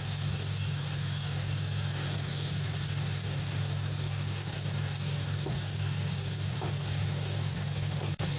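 Chopped garlic and a dried red chilli frying in ghee in a small tadka pan, a steady gentle sizzle as the garlic begins to brown, over a constant low hum, with a few faint clicks.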